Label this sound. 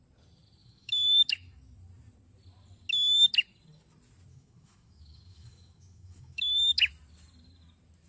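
bird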